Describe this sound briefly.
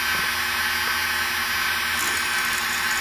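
Several HO-scale diesel locomotives' sound decoders playing idling engine sounds together through their small speakers: a steady whirring hum with a thin high whine.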